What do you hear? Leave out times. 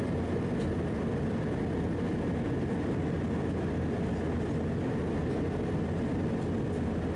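Steady cabin drone of an Airbus A320 in flight: engine and airflow noise, loud and even, with a faint steady hum in it.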